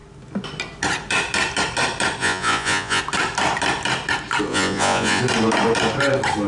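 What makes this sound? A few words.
spoon and bowl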